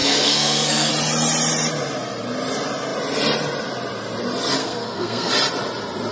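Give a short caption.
Toyota Land Cruiser 70-series diesel engine revving hard in repeated surges, rising and falling in pitch, as the vehicle strains to climb out of deep mud on its winch line.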